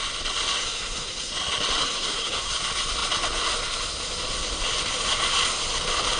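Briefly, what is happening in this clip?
Steady rushing, scraping noise of sliding downhill on a groomed snow run, edges carving over the snow.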